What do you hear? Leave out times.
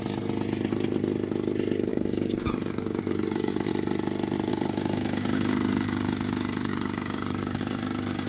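1980 Evinrude 15 hp two-cylinder two-stroke outboard motor running steadily, still warming up after a cold start. It runs out of the water, cooled by a garden hose on flush muffs over the lower unit's water intake.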